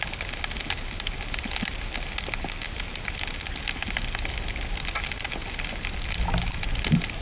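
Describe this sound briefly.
Steady underwater crackle of countless tiny, irregular clicks: the background snapping of shrimp on a shallow reef, recorded underwater.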